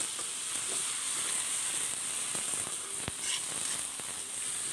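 Cubed brinjal (eggplant) and potato sizzling in hot oil in a steel kadai, a steady frying hiss, with a few light clicks about two and a half seconds in.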